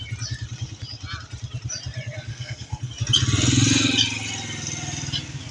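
A motorcycle engine running with a fast, low putter, swelling louder about three seconds in as it passes and then easing off. Faint, short bird chirps come from the cages.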